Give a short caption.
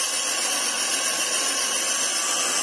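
Stand-mounted electric diamond core drill boring wet into a concrete road slab, its motor and bit running steadily with a high-pitched grinding whine.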